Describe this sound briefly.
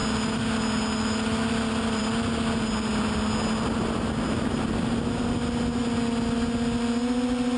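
Motor and propellers of a radio-controlled FPV aircraft running steadily as a loud, constant buzzing whine.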